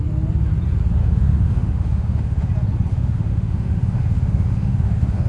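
Steady low rumble of road traffic passing on a busy street, with faint voices behind it.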